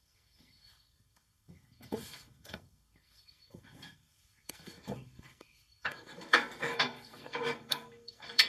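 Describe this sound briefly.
Steel safety chains being handled and hooked onto a fifth-wheel hitch.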